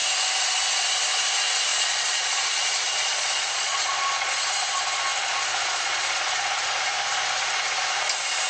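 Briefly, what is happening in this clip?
Vertical band saw ripping a long log lengthwise as it is fed through by hand.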